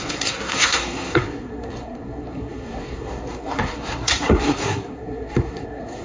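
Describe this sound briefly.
A long knife sawing back and forth through a loaf of soft bread on a wooden cutting board, with scattered sharp knocks as the blade meets the board.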